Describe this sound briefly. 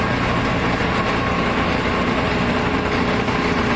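Hydraulic power unit of a compressed sawdust core plug press running with a steady hum and whine, with a few short knocks and hisses as the press moves.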